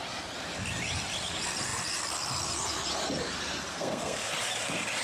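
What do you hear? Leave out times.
Electric radio-controlled off-road cars, a Traxxas E-Revo among them, racing on a dirt track. Their motors and drivetrains give a high whine that rises and falls with the throttle, over the hiss of tyres on loose dirt.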